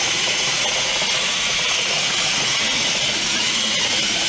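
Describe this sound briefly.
Small tracked robot's two DC gear motors driving its tracks across a hardwood floor.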